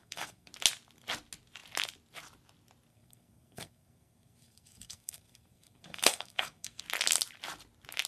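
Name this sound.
slime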